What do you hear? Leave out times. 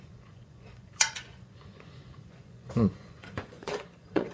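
Cutlery clinking and scraping on a plate in scattered sharp clicks while crisp waffles and boneless barbecue chicken are cut, with some chewing in between.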